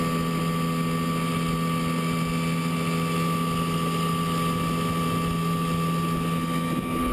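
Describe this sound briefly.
1967 Chrysler 9.2 hp two-stroke outboard motor running under way at a steady speed.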